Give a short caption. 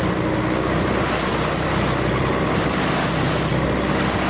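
Long-tail boat's engine running steadily and loudly while under way, heard from aboard, with the rush of water along the hull.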